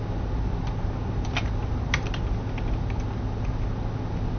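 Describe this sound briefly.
Keys tapped on a computer keyboard: a dozen or more short, irregularly spaced clicks while numbers are typed in, over a steady low hum.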